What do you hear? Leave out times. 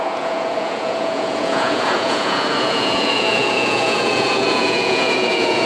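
Seibu 40000 series electric train running along the platform, its noise growing louder as it comes closer.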